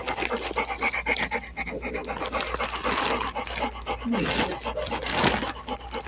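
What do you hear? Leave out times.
Large dog panting with its mouth open, quick and steady, close to the microphone.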